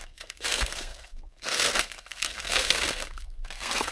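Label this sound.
footsteps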